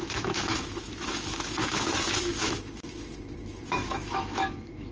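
Scissors snipping through bubble wrap and the plastic wrapping crinkling as it is pulled open, a quick run of sharp snips and rustles over the first three seconds. About four seconds in come a few light metal clinks from a stainless steel spice shaker being set on the counter.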